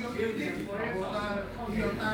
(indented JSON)
{
  "title": "Houli District, Taichung City - in the restaurant",
  "date": "2014-03-11 17:56:00",
  "description": "in the restaurant\nBinaural recordings",
  "latitude": "24.31",
  "longitude": "120.73",
  "timezone": "Asia/Taipei"
}